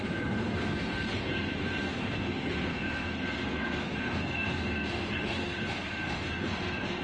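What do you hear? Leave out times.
Freight train of hopper and tank cars rolling past at a grade crossing: a steady rumble of wheels on rail.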